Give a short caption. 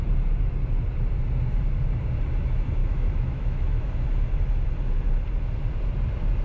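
Steady low rumble of engine and road noise heard inside a moving car's cabin.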